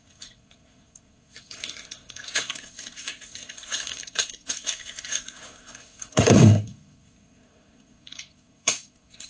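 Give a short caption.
Hands fitting a gasket and small parts onto a fuel pump sending unit: a few light clicks.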